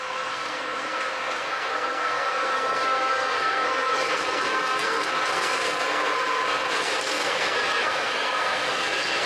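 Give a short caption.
Locomotive-hauled passenger train passing on electrified track, the wheels of its coaches clattering over the rail joints.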